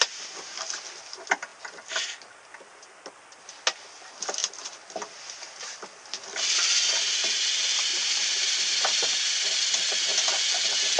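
Scattered light clicks and taps, then a steady hiss that starts suddenly about two-thirds of the way in and keeps going.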